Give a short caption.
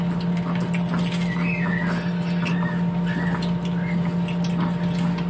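Wet chewing, lip smacks and small clicks of cooked shrimp being peeled by hand and eaten, over a steady low electrical hum.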